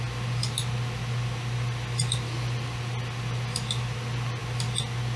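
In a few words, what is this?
computer mouse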